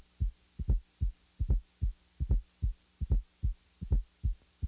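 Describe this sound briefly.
Recorded heart sounds as heard through a stethoscope.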